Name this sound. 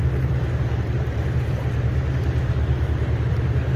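jet boat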